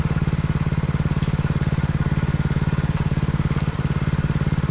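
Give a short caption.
STIHL walk-behind petrol tiller's engine running steadily at a low speed.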